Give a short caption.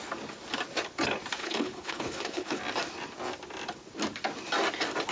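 Cloth rustling with irregular small clicks and taps as fabric is handled and lined up under a sewing machine's presser foot.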